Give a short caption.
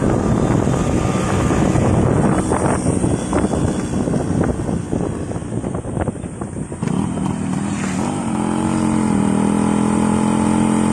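Yamaha motorcycle on the move, heard from the rider's seat.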